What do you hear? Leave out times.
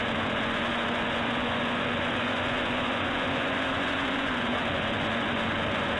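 Hillman Imp race car's rear-mounted four-cylinder engine running hard at high revs, heard from inside the cabin under a dense haze of road and wind noise. Its pitch holds high and drops briefly several times before climbing again.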